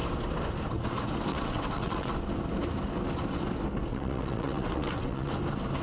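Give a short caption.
Subaru Impreza WRX STI rally car's turbocharged flat-four engine running hard at racing speed, heard from inside the cabin, its pitch rising and falling through the run. Over it there is a dense, steady rush of tyre and road noise.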